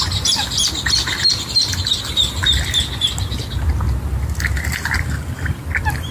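Quick run of high, faint chirps, about four or five a second, drifting slightly lower in pitch over the first three seconds. A few soft clicks follow, then a short thin whistle near the end, over a low outdoor rumble.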